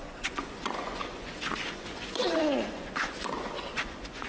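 Tennis rally on clay: racket strikes on the ball about every one and a half seconds. About every other shot comes with a player's loud grunt that falls in pitch, the first right at the start and another about two and a half seconds in.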